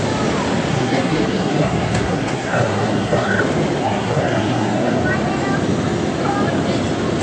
Cra., Bogotá, Colombia - Residential complex park in Suba, Bogota.
Recorded in the park of a residence. Wind sounds, traffic (motors, horns, buses) with construction sound (hammers, construction machinery in locative arrangements) in the background. also sounds of children and dogs.